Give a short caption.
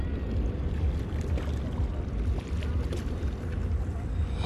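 Wind buffeting the microphone in a steady low rumble, with water moving around a small open boat.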